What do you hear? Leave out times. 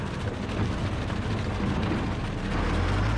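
Tractor engine running.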